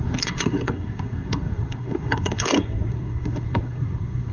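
Hard plastic clicks and knocks from a Thomas & Friends pop-up toy being handled, its buttons and pop-up engines clacking. The clicks come in a few quick clusters, the loudest a little past halfway, over a low steady rumble.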